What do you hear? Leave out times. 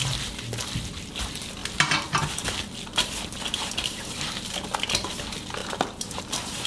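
Sesame seeds being crushed with a wooden pestle in a small bowl.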